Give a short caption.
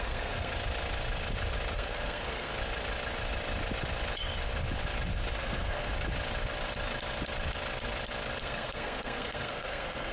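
Twin 12V electric air compressors running steadily while they inflate the air beams of an inflatable tent.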